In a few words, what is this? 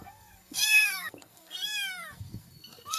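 kitten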